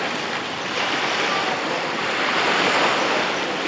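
Ocean surf: a steady hiss of waves washing in, swelling about a second in and again near three seconds.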